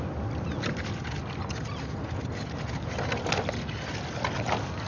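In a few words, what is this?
waves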